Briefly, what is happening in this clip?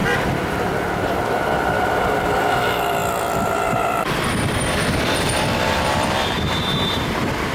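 City road traffic.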